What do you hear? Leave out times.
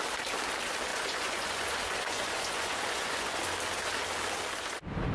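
Rain-swollen brook in flood after heavy rainfall, water rushing steadily.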